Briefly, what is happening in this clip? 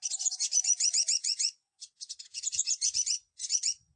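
Male olive-backed sunbird (sogon) singing.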